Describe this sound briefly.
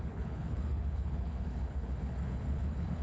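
Power move of about nine CSX diesel locomotives running light, approaching and rolling past with a steady low engine rumble.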